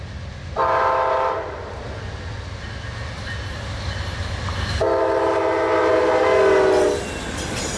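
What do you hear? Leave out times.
Amtrak Auto Train passing close by: its diesel locomotives sound their multi-note air horn in several blasts.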